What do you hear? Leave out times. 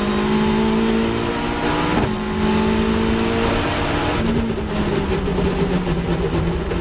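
Caterham 420R's 2.0-litre Ford Duratec four-cylinder engine at full racing effort.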